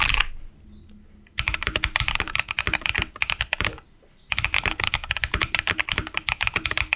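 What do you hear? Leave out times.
Fast typing on a gasket-mounted Freebird 60 mechanical keyboard with MMD Cream linear POM switches, an FR4 plate, ABS keycaps, a tape mod and polyfill. The keystrokes come in quick streams of clicks, broken by short pauses.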